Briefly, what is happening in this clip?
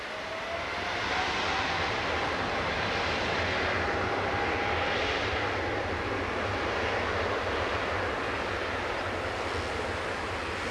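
Boeing 777-200ER's twin jet engines at takeoff thrust on the takeoff roll.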